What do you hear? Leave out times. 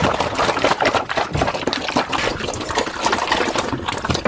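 Pigs eating wet feed from a wooden trough: a steady stream of rapid wet chomping, smacking and slurping.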